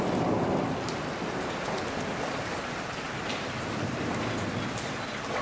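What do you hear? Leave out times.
Heavy rain pouring steadily, a dense hiss of drops.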